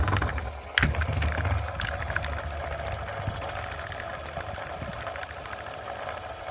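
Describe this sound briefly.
Brushed DC motor spinning a threaded rod on its shaft, running off a solar panel in weak sun.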